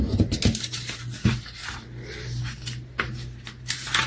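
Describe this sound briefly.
Pages of a paper instruction booklet being turned by hand: a run of faint, irregular rustles and flicks.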